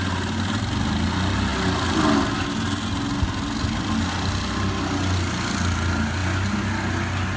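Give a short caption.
Small petrol engine of a stump grinder running steadily at a constant speed.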